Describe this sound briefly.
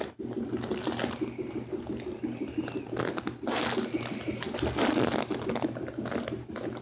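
A cat's fur rubbing and brushing against the person and close to the phone's microphone: rustling and crackling in uneven bursts.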